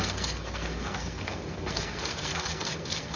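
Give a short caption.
Children sparring in padded gloves and foot gear on foam floor mats: irregular soft thuds and scuffs of stepping feet and padded strikes.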